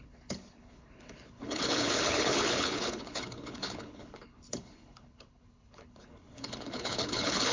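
Singer Featherweight sewing machine stitching in stops and starts. It runs for about two seconds, stops, and starts again near the end, with a single click in each pause.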